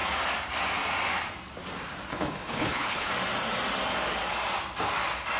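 DEVVIS robot lawn mower running, its motors giving a steady hissing whir as it drives over artificial turf. The noise eases off for about a second around one and a half seconds in.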